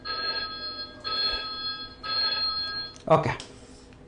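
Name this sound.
timer alarm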